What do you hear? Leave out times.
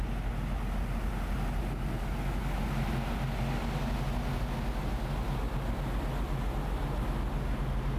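A ferry's engines running with a steady low hum, several even tones under a rushing noise, heard from the open deck.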